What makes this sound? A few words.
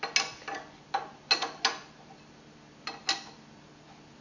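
hex key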